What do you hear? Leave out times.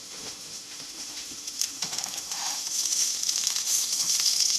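Egg frying in bacon grease in a pan.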